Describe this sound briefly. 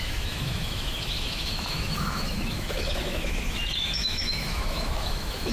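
Birds chirping and calling in the background: many short, high chirps over a low steady background noise.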